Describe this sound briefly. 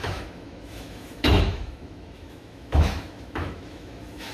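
Feet landing on a homemade wooden plyometric box during box jumps.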